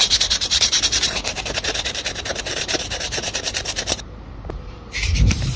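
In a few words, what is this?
sandpaper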